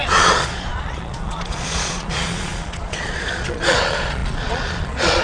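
A rugby league referee breathing heavily into a body-worn microphone: four short breaths, about one every second and a half, over a low rumble of mic noise, with faint voices in the distance.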